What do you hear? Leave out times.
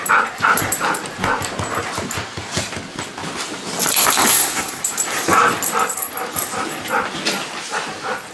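Two dogs, a pit bull puppy and a golden retriever, play-fighting.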